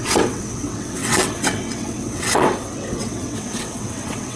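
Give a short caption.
Kitchen cleaver slicing flat green beans and striking a wooden chopping board.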